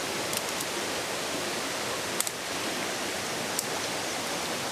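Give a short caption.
Steady rushing of a waterfall, with scattered sharp clicks and snaps of dry sticks being gathered and handled.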